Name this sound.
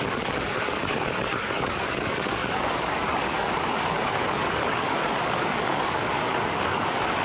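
rain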